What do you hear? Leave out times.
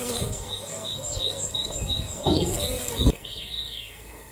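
A bee buzzing at rosemary flowers over a low rumble, with a bird repeating a short high chirp.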